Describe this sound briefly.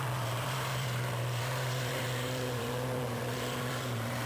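Modified pulling tractor's engine running flat out at steady high revs as it hauls a weight-transfer sled down the pulling track; one loud, unbroken note that holds its pitch.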